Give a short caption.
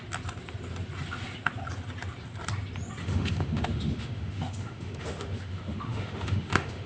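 Fingers picking at and peeling paper backing off a sand-art card and pressing on it: light scratching with small irregular clicks and taps.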